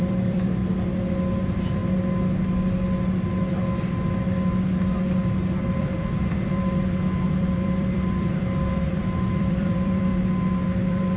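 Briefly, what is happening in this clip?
Inside the cabin of an Embraer E195 taxiing, its GE CF34 turbofans give a steady hum and whine over the rush of cabin air.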